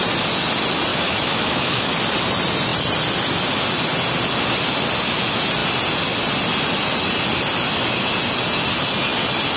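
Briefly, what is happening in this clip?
Handheld electric marble cutter with a cold-pressed segmented diamond blade cutting dry through a granite slab, a loud, steady grinding whine.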